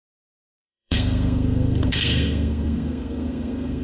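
Silence for about a second, then a steady low hum of room noise, with one sharp click about two seconds in.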